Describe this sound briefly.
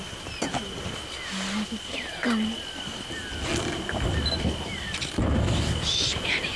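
An African elephant feeding close by, pulling at grass and brush.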